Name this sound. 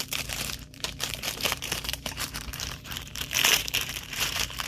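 plastic wrapping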